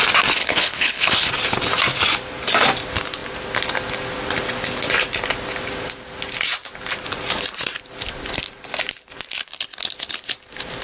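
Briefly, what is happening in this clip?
Paper wrapping being torn and crumpled by hand, with irregular crackling rips throughout.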